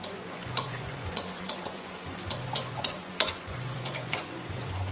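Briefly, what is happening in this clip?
Coconut-milk stew simmering in a metal pan, with faint, irregular popping clicks from bursting bubbles, some in quick clusters, over a low hum.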